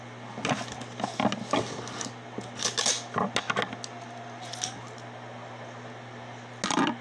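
Handling noise close to the microphone: clusters of rustling, knocking and clattering as things are moved about on the table, the busiest stretch from about a half to three and a half seconds in and a shorter burst near the end, over a steady low hum.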